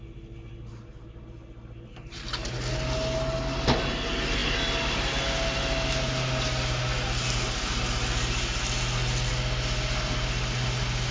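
Water from a fire hose hitting a burning car: a steady rush of spray and steam that starts suddenly about two seconds in, over the steady running of a fire engine. One sharp knock about four seconds in.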